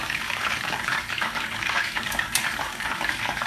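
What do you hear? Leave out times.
Boiled chicken leg and thigh pieces frying in hot oil in a pan, a steady sizzle and crackle.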